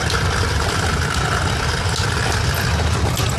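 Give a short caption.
A dog pushing a spiky plastic giggle-ball toy around on concrete, with scattered clicks and knocks of the toy and paws. Now and then the toy's giggle and the dog's low whining 'talk' come in faintly.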